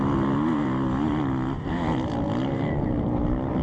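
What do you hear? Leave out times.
Enduro motorcycles racing past one after another, their engines revving hard with the pitch climbing and dropping through throttle and gear changes.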